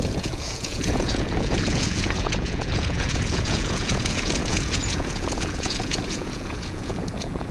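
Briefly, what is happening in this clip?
Mountain bike rolling fast down a rough dirt trail strewn with leaves and pine needles: tyres crunching and the bike rattling over the bumps without pause, with wind rumbling on the camera microphone.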